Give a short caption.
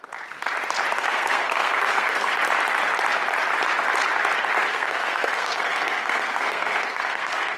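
Audience applauding.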